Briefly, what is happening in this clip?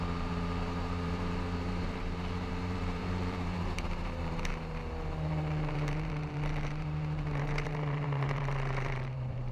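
Honda CBR motorcycle engine running under way with wind noise.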